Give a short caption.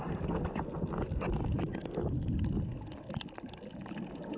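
Muffled underwater sound from a submerged action camera while snorkeling: irregular rushing, sloshing water with low rumbles and scattered clicks.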